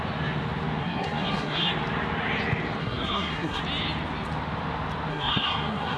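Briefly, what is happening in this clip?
Players and onlookers shouting short calls across an Australian rules football ground over general outdoor noise and chatter.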